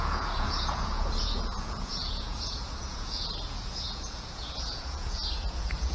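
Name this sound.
bird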